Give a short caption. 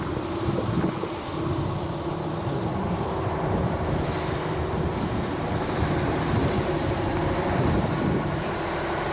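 Engine of an old DAF cab-over box truck running as it approaches, growing steadily louder.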